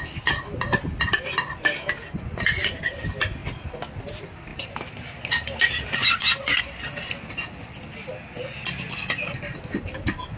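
Metal spoons clinking and scraping against nearly empty ceramic bowls as the last of the porridge is scooped out: a run of sharp, irregular clinks, busiest about five to six seconds in.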